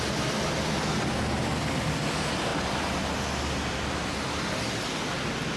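Steady rushing noise of wind and outdoor ambience on the camera microphone, with no distinct events.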